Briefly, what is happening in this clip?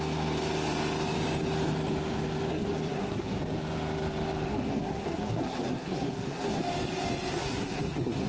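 Kubota D1105 three-cylinder diesel engine of a Jacobsen LF1880 fairway mower running steadily as the mower is driven across a field.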